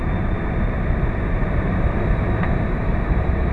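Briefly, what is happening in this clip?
Steady engine, tyre and wind noise inside a semi-truck's cab cruising at highway speed.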